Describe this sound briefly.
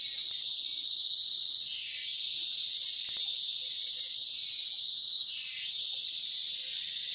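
Dense chorus of rainforest insects.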